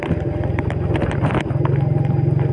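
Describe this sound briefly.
Yamaha Vega underbone motorcycle's single-cylinder four-stroke engine running under load while ridden on a rough dirt track, its pitch shifting in steps as the throttle and gears change.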